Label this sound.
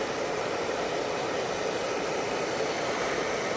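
heat gun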